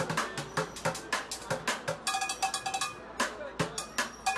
6th Ave and 35th Street
Pots and Pans Drummer on the corner of 6th and 35th. Bought him new sticks to play with, so talented.